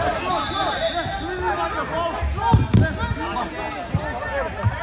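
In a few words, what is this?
football kick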